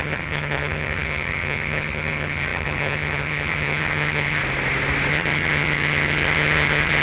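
Single-seater race car's engine pulling under acceleration, its pitch rising slowly and steadily, then dropping suddenly near the end. A loud steady rushing noise runs underneath.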